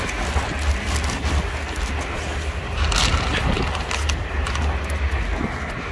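Dry cat kibble rattling onto a plastic plate as it is dropped by hand, about halfway through, over a steady low outdoor rumble.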